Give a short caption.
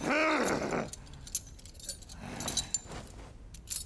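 Metal clinking and jangling.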